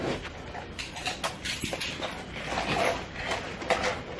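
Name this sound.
toy car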